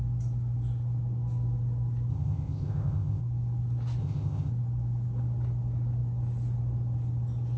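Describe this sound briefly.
A steady low hum runs throughout, with a few faint clicks and rustles as clothes and hangers are handled on a closet rail.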